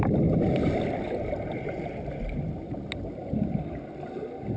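Muffled underwater sound picked up by a GoPro sinking in a lake: a dull low rumble that fades over the first second or two, settling into a quiet low wash with a couple of faint clicks.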